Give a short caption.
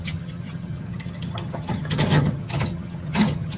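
Scattered small clicks and taps of plastic parts being handled as a hot-end cooling fan is fitted onto a 3D printer's extruder carriage, over a steady low hum.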